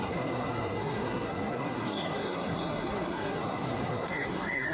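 Jungle ambience: a steady, even hiss with a faint thin high note about two seconds in, and two short bird chirps near the end.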